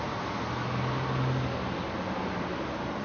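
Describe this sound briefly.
City street traffic.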